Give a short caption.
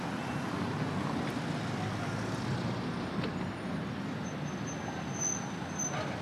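Steady city road traffic noise: passing vehicles blend into a continuous rumble and hiss.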